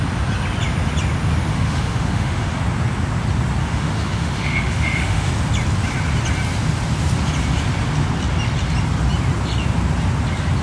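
Steady low rumble of distant city traffic under scattered short bird chirps, busiest around the middle, with one sharp click near the end.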